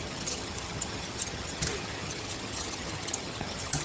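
Knitting needles clicking and tapping lightly against each other as stitches are worked, in faint, irregular ticks.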